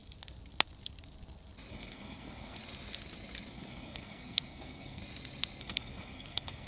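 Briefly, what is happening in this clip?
Wood fire crackling, with sharp pops at irregular intervals over a low rumble of flames.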